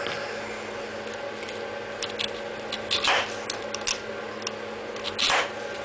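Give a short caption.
Utility knife blade cutting through the abrasive cloth flaps of a grinder flap disc, trimming away the worn part of the sandpaper: scattered short scrapes and clicks.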